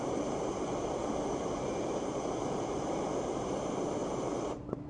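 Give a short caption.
MAP gas hand torch burning with a steady hiss, its flame heating a copper cable lug so solder melts into the crimp.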